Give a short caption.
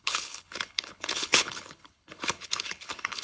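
Small paper envelope being unfolded and opened by gloved hands: irregular crinkling and tearing of paper in short bursts.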